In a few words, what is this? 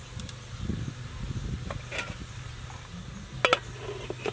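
steamer pot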